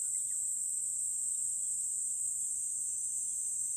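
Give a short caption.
Cicadas singing in the trees: a steady, loud, high buzz that shifts slightly as individual insects start and stop. A few brief bird chirps come through, over a faint low rumble.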